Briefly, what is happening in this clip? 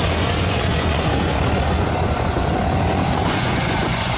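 250 cc motorcycle engine running steadily, with an even rushing noise over it.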